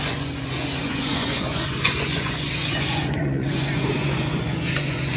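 Aerosol wound spray hissing onto an elephant calf's wound, with a short break about three seconds in before it hisses again. A steady low hum runs underneath.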